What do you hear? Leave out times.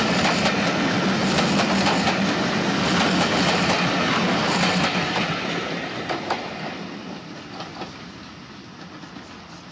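Class 47 diesel locomotive 47376.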